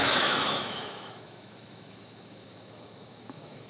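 A breathy exhale fades out over the first second, leaving faint, steady, high-pitched insect chirring, typical of crickets.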